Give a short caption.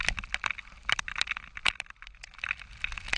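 Continuous crackling and rattling noise with irregular low wind rumble, as picked up by a camera riding along on a moving bicycle.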